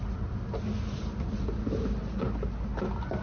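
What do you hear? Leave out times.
Hands handling earphone packaging: irregular sharp clicks, taps and light rustles of a cardboard box insert and its contents.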